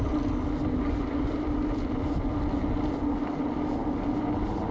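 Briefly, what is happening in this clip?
Steady road noise of a moving ride, with a constant hum throughout.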